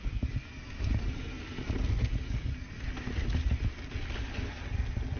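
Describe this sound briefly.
Santa Cruz Tallboy mountain bike ridden fast down a dirt trail: a constant rumble of tyres and wind on the microphone, with rattles and knocks as it goes over bumps.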